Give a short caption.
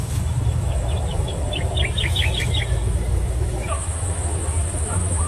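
Open rice-field ambience.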